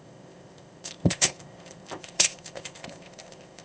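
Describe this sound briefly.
Steel chain handcuffs clinking and clicking as they are turned on the wrists to line up the cylinders.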